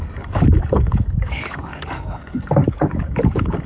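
Water slapping against the hull of a small open fishing boat, in irregular low thuds with a stronger slap about half a second in.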